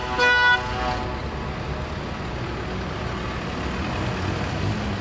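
Two short vehicle horn blasts, then the low, steady rumble of tractor engines as a tractor convoy drives slowly past.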